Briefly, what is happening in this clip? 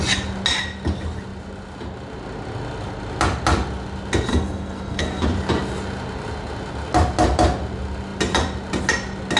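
Steel spoon knocking, clinking and scraping against a stainless steel pan as mango pieces are tipped into simmering milk payasam, in irregular clusters of sharp knocks. A steady low hum runs underneath.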